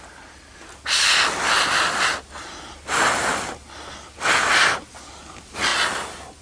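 Four hard, breathy exhalations or puffs of air, the first the longest and the others shorter and about a second apart.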